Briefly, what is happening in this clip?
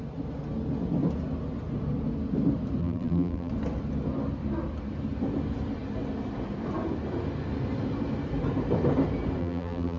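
Running noise of the Sunrise Express sleeper train heard inside the carriage: a steady low rumble from the wheels and track, with scattered knocks and clatter.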